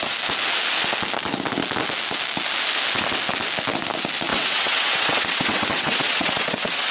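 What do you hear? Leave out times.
Fireworks going off close overhead in a continuous barrage of rapid bangs and crackles, one after another without a break.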